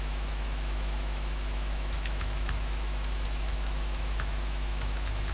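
Computer keyboard keys being typed, a quick run of separate clicks starting about two seconds in, over a steady low electrical hum.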